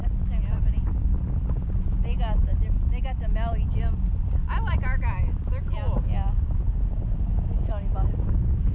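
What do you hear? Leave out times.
Wind buffeting a camera microphone on a parasail rig aloft, a steady low rumble with hiss above it.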